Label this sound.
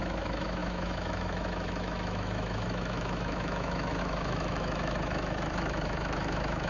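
diesel engine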